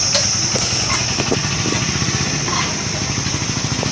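Insects droning steadily at a high pitch over a motorcycle engine idling low in an even pulse, with a couple of short chirps.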